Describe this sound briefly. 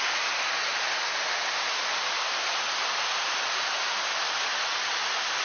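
Waterfall pouring into a rock pool.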